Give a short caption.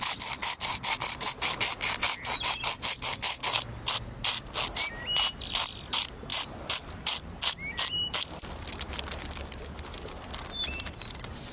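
Bamboo pestle pounding and grinding brown sugar cubes in a bamboo mortar, with runs of sharp wooden knocks and grinding.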